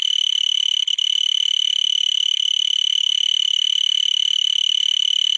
Cicadas with strong sound, after the rain, in park. Recorded with Zoom H5 (MHS6 - XY stereo head).
Área Metropolitana de Lisboa, Portugal